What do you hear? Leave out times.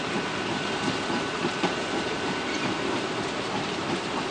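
A 700 mm gauge O&K 0-6-0 fireless steam locomotive hauling a train of loaded sugar-cane wagons past.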